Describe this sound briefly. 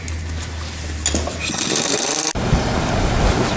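A low hum with a few clicks.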